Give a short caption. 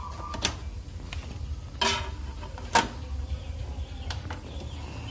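Disc tray of a Sony BDV-E4100 Blu-ray home theatre opening and closing: brief whirs of the tray motor and a series of clicks and knocks as a disc is handled in the tray.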